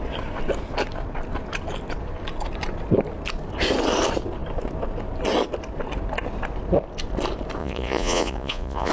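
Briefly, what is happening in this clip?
Close-miked eating of oysters in chopped-chili sauce: wet biting, sucking and chewing.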